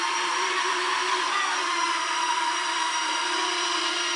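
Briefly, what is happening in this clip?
Small four-rotor ducted-fan toy quadcopter flying, its motors and propellers whining steadily.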